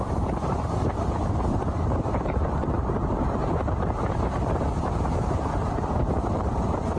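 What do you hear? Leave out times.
Steady wind rushing over the microphone of a moving vehicle at road speed, with road and engine noise beneath it.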